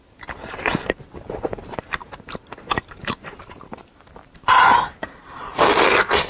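Close-miked crunching, chewing and biting of whole soy-and-chili-marinated shrimp, with the shells crackling as they are peeled by hand. Two louder bursts of crackling come about two-thirds of the way through and again near the end.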